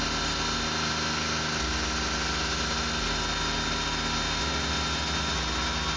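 Exhaust of a 1993 Suzuki Every's 660cc three-cylinder engine idling steadily, heard at the tailpipe.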